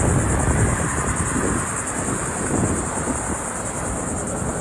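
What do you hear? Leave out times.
A steady high-pitched insect drone over a low, uneven rumble of wind buffeting the phone microphone.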